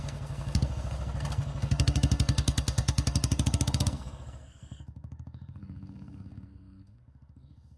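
Royal Enfield single-cylinder motorcycle running and pulling away, its engine beating in a quick, even thump. It is loudest between about two and four seconds in, then drops sharply and fades away.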